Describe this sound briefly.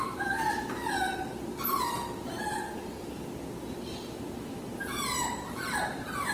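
Jack Russell terrier whining and whimpering while left home alone: short, high-pitched cries at irregular intervals.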